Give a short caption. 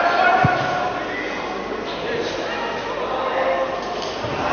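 Kickboxing strikes landing: gloved punches and kicks make a string of sharp slaps and thuds at irregular moments, over voices shouting, with the echo of a large hall.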